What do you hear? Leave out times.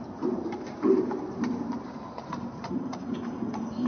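A horse's hoofbeats on the sand surface of an indoor arena, an ongoing run of soft footfalls as it is ridden around the arena, with voices talking in the background.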